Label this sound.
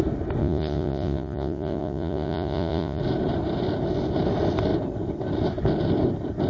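wind and water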